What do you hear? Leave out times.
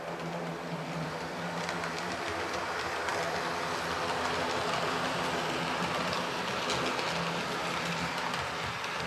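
SU46 diesel locomotive running with a train, its engine note held steady under the rumble of wheels on the rails.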